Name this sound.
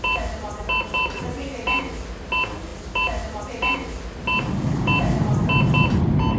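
patient monitor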